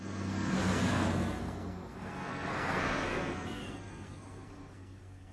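A bus driving past close by, its engine humming under tyre and road noise, loudest about half a second in. A second pass of traffic swells about two and a half seconds in and fades away.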